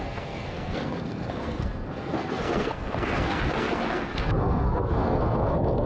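Ocean surf and water rushing and splashing around a surfboard, with wind buffeting the GoPro's microphone. About four seconds in, the sound turns duller and louder.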